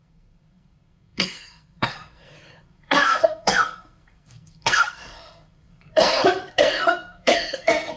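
A man coughing in a fit of about nine short, sharp coughs in quick groups, starting about a second in. The coughing is set off by a nasal swab for a COVID self-test irritating the nose and back of the throat.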